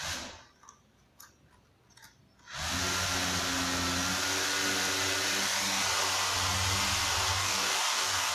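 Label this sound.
toy motor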